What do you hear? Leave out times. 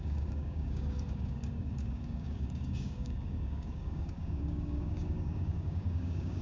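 Inside a route bus going downhill on a winding mountain road: a steady low rumble of engine and road noise, with engine tones that rise and fall in pitch.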